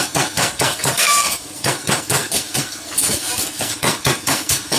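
Wooden pestle pounding in a mortar, steady knocks at about four strokes a second, easing off briefly twice.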